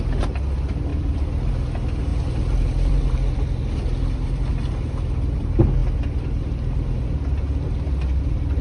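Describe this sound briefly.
Four-wheel drive's engine and drivetrain rumbling steadily under load, heard from inside the cabin as it drives through a shallow river crossing and up a dirt track.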